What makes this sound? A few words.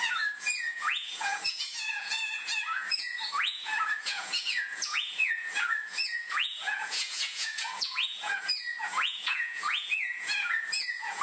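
songbird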